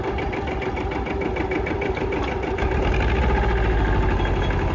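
A 16-horsepower compact tractor's engine running steadily as the tractor is driven. About three seconds in it grows louder, with a heavier low rumble.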